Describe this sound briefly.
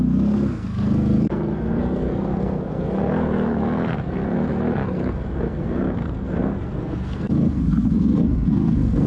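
ATV engine running steadily under load while the quad wades through deep creek water, with water churning around the machine.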